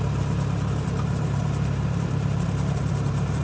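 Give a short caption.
Rice combine harvester's engine running steadily, a constant low drone with steady tones and no change in pace.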